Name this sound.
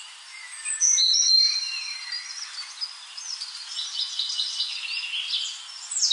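bird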